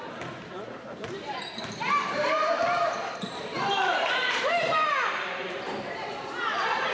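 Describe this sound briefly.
Basketball game sounds in an echoing gym: the ball being dribbled on a hardwood court amid players' running feet. Voices of players and spectators call out throughout.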